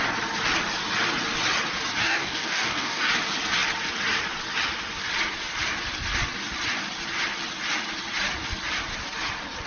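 Fried cone-shaped snack pieces tumbling and rattling inside a rotating stainless-steel drum, a rhythmic swish about two to three times a second over a steady machine hum.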